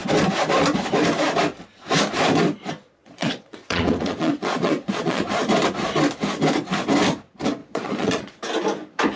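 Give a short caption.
Hand saw cutting through a timber shed floorboard in runs of quick back-and-forth strokes, with short pauses between runs. The board is rotten and is being cut back to the beam.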